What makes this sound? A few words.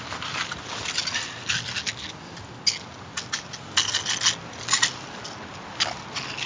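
paper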